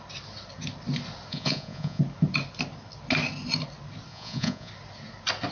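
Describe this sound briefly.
Makita impact driver parts being handled by hand: irregular small clicks, taps and rubbing of plastic and metal as the motor and trigger switch are seated in the open housing, with a few sharper knocks scattered through.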